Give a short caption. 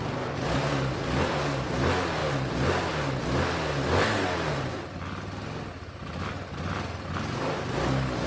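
Yamaha Cygnus scooter's single-cylinder four-stroke engine, just fitted with a full performance kit, running and revved again and again by twisting the throttle, its pitch rising and falling in quick blips.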